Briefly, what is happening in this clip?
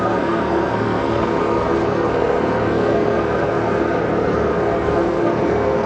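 Engines of a workover rig and its circulating pump running steadily under load, a loud continuous machine hum with many steady tones.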